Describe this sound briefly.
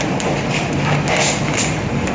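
Makeup tools and cases being handled: scattered faint light clicks and taps over a low steady hum.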